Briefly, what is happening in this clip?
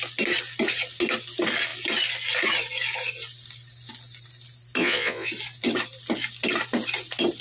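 Hot oil ticking faintly in a stainless steel pan.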